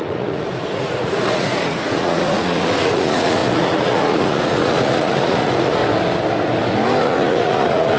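A pack of Sportsman dirt late model race cars running at full throttle on a dirt oval, their engines blending into a steady racing drone. About six and a half seconds in it gets louder and an engine note wavers up and down.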